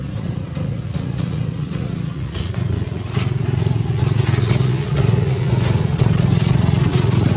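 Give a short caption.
A motor engine running steadily with a low hum, over scattered faint clicks.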